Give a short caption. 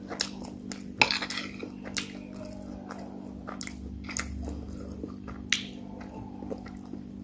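A person eating jollof rice with a spoon, heard close up: chewing and lip smacking, with many irregular sharp clicks, over a steady low hum.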